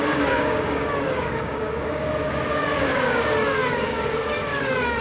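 1000cc World Superbike racing motorcycles at high revs on the main straight: several engine notes overlap, each falling in pitch as the bikes go by.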